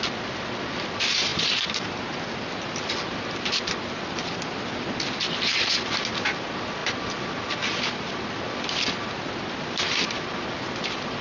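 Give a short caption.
Hobby knife blade cutting through a sheet of flattened barley straw: short, dry, scratchy strokes in irregular clusters.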